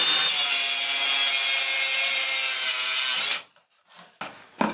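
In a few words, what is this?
circular saw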